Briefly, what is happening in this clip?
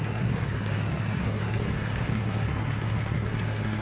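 Tractor engine running steadily while the tractor drives along, heard from the operator's cab.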